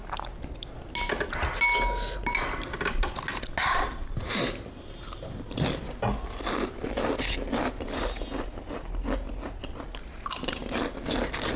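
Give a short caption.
Crunching and chewing of fried snack chips.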